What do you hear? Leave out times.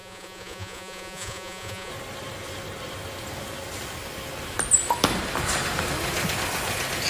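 Low rumble of a bowling ball rolling down the lane, growing steadily louder.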